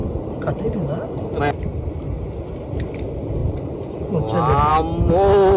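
Steady low rush of sea surf, with a voice calling out loudly near the end.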